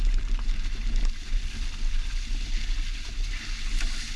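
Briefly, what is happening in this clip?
Jeep driving, heard from a camera on its driver-side mirror: heavy wind buffeting on the microphone, with engine and tyre rumble underneath.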